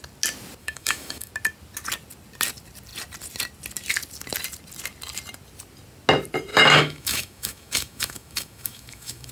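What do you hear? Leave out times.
Glossy slime being handled and stretched by hand, giving sticky crackling clicks.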